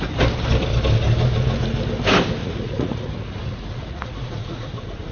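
Car engine running as the car pulls away and drives off, loudest at first and fading steadily. There are a couple of short sharp noises, about a half and two and a half seconds in.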